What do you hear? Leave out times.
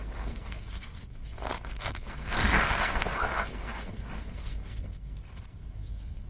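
Cornstarch and reformed gym chalk powder being squeezed and crumbled by hand, a soft crunching, squeaky crush with several louder bouts of squeezing.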